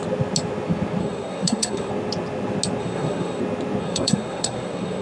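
Scattered computer mouse clicks, a dozen or so at irregular intervals, some in quick pairs, over a faint steady hum.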